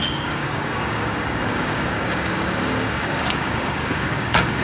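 A few faint metallic clinks from the steel chain-link gate frame as it is moved on its hinges, over a quiet outdoor background, then a single sharp knock about four and a half seconds in.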